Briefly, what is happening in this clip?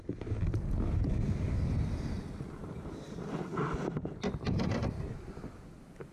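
Wind rumbling on the action camera's microphone.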